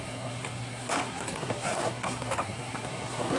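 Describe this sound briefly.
Plastic tool cases clicking and knocking as they are handled in a steel tool chest drawer.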